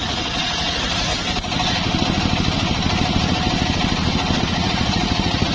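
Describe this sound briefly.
Homemade circular-saw sawmill (gergaji serkel) ripping a log lengthwise: the big blade cutting steadily through the wood over the drive's running note.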